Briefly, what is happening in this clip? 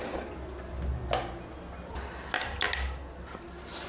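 Wet toothbrush scrubbing top to bottom over the thin aluminium fins of a split AC's indoor evaporator coil, dipped in a cup of water: irregular short strokes and clicks with some dripping and splashing.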